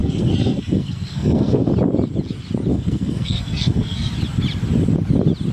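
Birds calling outdoors: many quick high chirps go on throughout, over a louder rough low sound that swells and fades about once a second.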